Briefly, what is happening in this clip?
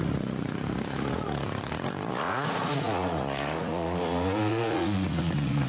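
Stunt motorcycle's engine revving up and down again and again, its pitch rising and falling in quick sweeps.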